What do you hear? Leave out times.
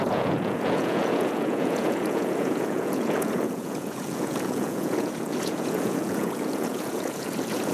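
Steady rush of a swollen river's flowing water, mixed with wind on the microphone.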